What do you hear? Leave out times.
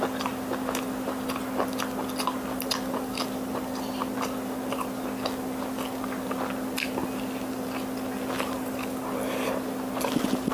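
Close-miked eating sounds: biting and chewing mutton curry pieces eaten by hand, with many small clicks over a steady low hum.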